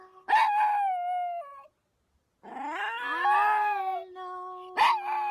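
Chihuahua howling along to singing in three long howls, each starting sharply and sliding slightly down in pitch, with a woman's voice holding long notes underneath.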